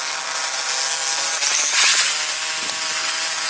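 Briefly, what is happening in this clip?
Electric demolition hammers (Hilti TE500X, Makita HM0810T and Xcort XZG02-45) hammering chisel bits into concrete in a steady, continuous clatter.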